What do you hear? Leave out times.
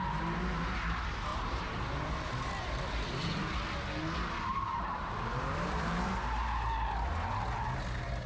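A car's engine revving up and down over and over while its tyres squeal and skid on the asphalt as it does doughnuts, with crowd voices underneath.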